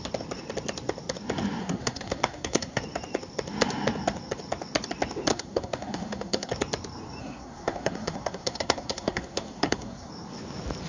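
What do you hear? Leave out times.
Typing on a laptop keyboard.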